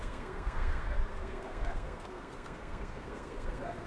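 Players' voices calling across the pitch of an empty stadium, faint and distant, over an uneven low rumble.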